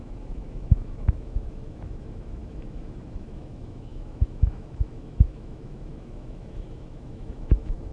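A steady low hum with an even tone, broken by irregular soft low thumps. A cluster of sharper clicks and knocks comes near the end.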